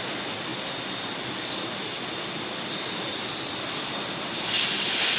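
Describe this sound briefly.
Forest ambience: a steady high insect drone.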